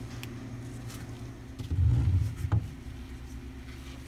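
Handling noises at a workbench: a dull low bump about two seconds in, followed by a short click, over a steady low hum.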